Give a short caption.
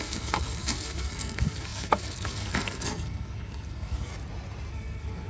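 Plastic wrapping crinkling and rustling as tools are handled and pulled out of a fabric tool bag, with scattered small clicks and knocks.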